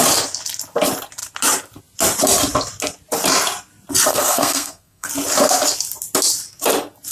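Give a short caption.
A metal ladle stirring crushed peanuts through thick, sticky jaggery syrup in a steel kadhai.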